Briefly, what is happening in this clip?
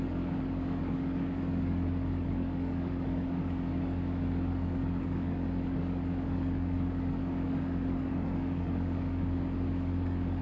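Gasoline outboard motor running steadily at cruising speed, pushing a small aluminium boat along, with an even hum that does not change. It is running on a spark plug wire repaired after a mouse chewed it off.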